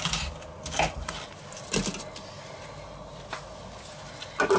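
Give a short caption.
Thermomix food processor chopping raw fish fillets in short bursts of its motor and blade.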